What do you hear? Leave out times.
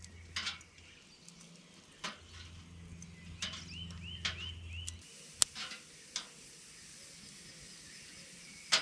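Steel tongs clicking against a wire-mesh grill grate as peppers are turned over campfire embers.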